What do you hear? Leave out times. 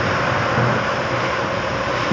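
Ice rink during play: a continuous scraping hiss of skate blades on the ice with a few sharper scrapes, over a faint steady hum.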